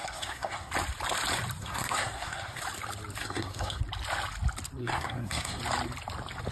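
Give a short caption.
Shallow muddy water sloshing and splashing as a hand scoop net on a pole is swept through it and lifted, in irregular splashes.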